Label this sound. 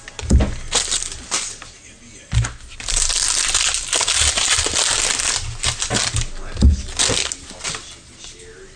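card pack wrapper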